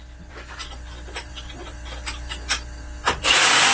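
Small metal clicks and clinks of the stabilizer hardware being handled. Near the end a cordless driver runs a bolt for about a second, loudly.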